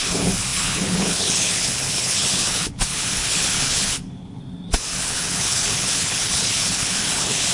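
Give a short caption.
Compressed-air gravity-feed paint spray gun spraying paint.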